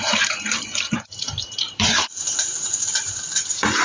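A silicone spoon stirring creamy carbonara noodles in a nonstick pan, with short wet clicks and knocks. About two seconds in these give way to a faint steady sizzle of the cream sauce simmering in the pan.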